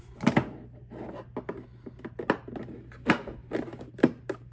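A string of irregular sharp clicks and knocks as boxed makeup palettes and a clear plastic drawer are handled and slid into a stacking drawer organizer.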